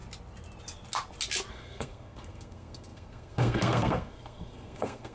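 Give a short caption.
Scattered clicks and light knocks of pliers and wires being worked at a recessed light's hole in a wooden shiplap ceiling.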